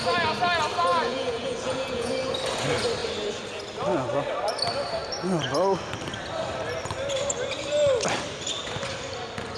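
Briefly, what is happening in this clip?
Basketball dribbling on a hardwood gym floor during a pickup game, with scattered short shouts from players, all echoing in a large indoor gym.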